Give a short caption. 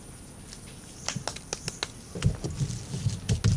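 Light sharp clicks and taps: scattered singles.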